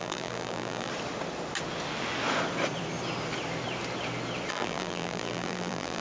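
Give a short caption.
Small songbirds singing in spring woodland: quick runs of short, falling chirps.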